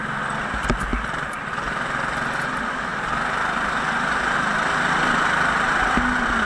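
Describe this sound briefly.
Go-kart engine running continuously as the kart laps, heard from on board, its level swelling and easing a little through the corners.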